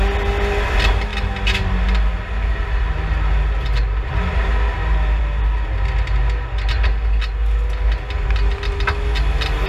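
Vauxhall Astra GSi race car's turbocharged engine heard from inside the cabin on track, its note rising and falling as the car is driven. A heavy low rumble of wind and road noise runs under it, with a few short knocks and rattles.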